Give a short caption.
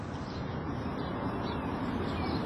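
Outdoor background ambience fading in from silence and growing steadily louder: a steady low rumble with faint bird chirps over it.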